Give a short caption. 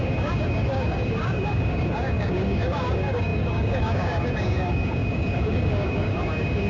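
A stationary railway locomotive running loud and steady alongside, a constant rumble with a high, unchanging whine over it; voices talk underneath.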